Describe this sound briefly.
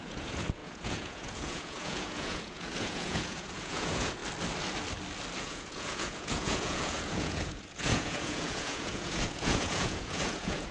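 Plastic sheet crinkling and rustling as it is handled and spread over a kitchen counter and sink.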